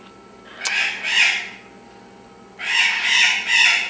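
Harsh bird squawks in two bouts, one about a second in and a longer one starting near three seconds.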